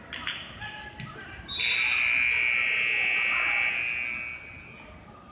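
Indoor soccer arena's horn sounding one long steady blast, starting about one and a half seconds in and lasting about two and a half seconds, over spectator voices and a couple of knocks.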